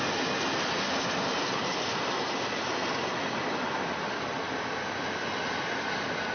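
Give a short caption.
A long freight train of pear-shaped powder hopper wagons rolling steadily past, the wheels clattering over the rails with a thin steady squeal.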